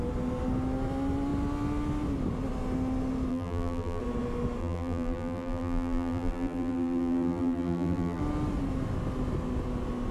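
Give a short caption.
Kawasaki ZX-6R inline-four engine running at steady cruising revs.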